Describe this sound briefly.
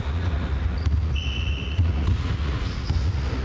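Basketball being dribbled on a hardwood court.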